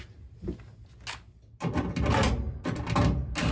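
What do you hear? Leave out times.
Sheet-metal blower housing cover of a clothes dryer knocking and rattling against the cabinet as it is worked back into place by hand: scattered clicks and clanks.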